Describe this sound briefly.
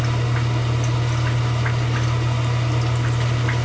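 Steady low hum of aquarium equipment, with faint scattered ticks and drips of water.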